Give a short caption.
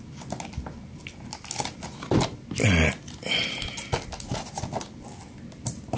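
Plastic shrink wrap on a trading-card blaster box crinkling and tearing as it is cut with scissors and pulled off by hand.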